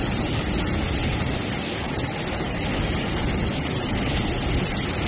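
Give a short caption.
Freight train rolling through floodwater covering the tracks, its wheels churning up spray: a loud, steady rush of water mixed with the train's rolling noise.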